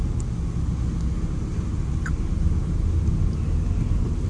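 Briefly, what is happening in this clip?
Steady low engine rumble below decks in a ferry's steel hull.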